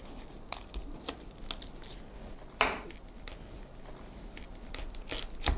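Chef's knife cutting along the spine of a raw whole chicken, the blade crunching through the rib bones in irregular snaps and crackles. There are a few dull knocks a little before the end.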